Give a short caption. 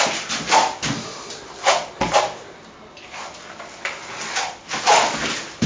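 A 10-inch texturing comb tool is drawn through wet artex texture on a wall. It makes a series of short scraping swishes, each stroke a separate sweep.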